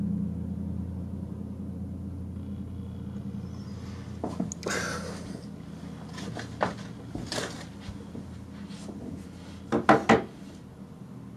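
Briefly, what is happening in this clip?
A steady low room hum with scattered handling noises as someone moves about a small room.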